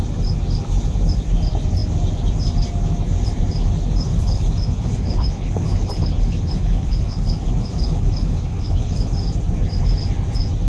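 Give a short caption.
Steady low hum of running reef-aquarium equipment.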